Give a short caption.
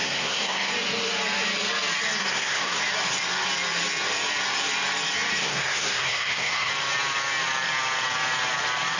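Two-stroke chainsaws running and revving up and down as they cut into wood.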